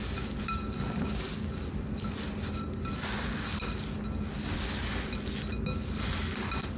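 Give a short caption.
Hands kneading raw ground beef meatloaf mix in a glass bowl: rhythmic wet squelching, with a few sharp clinks against the glass.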